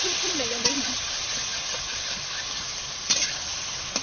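Chicken pieces sizzling and spitting in hot oil in a metal kadai as a metal spatula stirs them, with a steady hiss throughout. Two sharp clicks of the spatula on the pan come about a second in and near the end.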